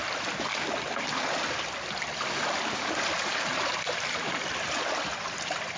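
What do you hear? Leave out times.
Small lake waves lapping and washing at the shoreline, a steady watery hiss.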